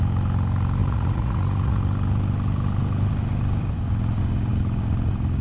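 Harley-Davidson Iron 883's air-cooled V-twin engine running steadily while the motorcycle cruises along a road, heard from the rider's seat.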